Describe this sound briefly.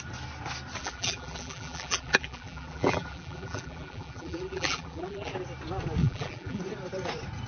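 A bricklayer's steel trowel scraping cement mortar and tapping on bricks.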